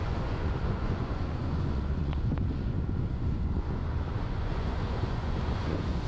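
Heavy rain pouring down in a steady, dense rush, with wind buffeting the microphone and a deep rumble underneath.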